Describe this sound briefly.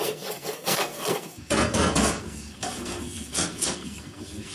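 Sheet-metal ductwork knocking, scraping and rattling as a duct transition and damper assembly is fitted onto an air handler's plenum. It comes as an irregular run of sharp metallic knocks with short scrapes between them.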